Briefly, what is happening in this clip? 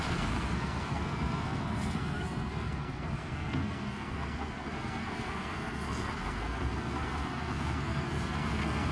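Heavy diesel earthmoving machinery, a wheel loader and bulldozer, running steadily under load, with a faint high whine that wavers in pitch.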